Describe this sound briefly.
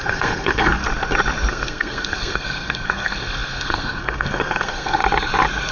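Muffled underwater sound picked up through a diver's camera housing: scuba regulator breathing and the rumble of exhaled bubbles over a steady faint whine.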